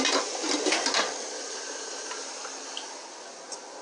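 Chicken and onions sizzling in a pot, with a few clinks and knocks of cookware in the first second or so. The sizzle fades away over the next two seconds.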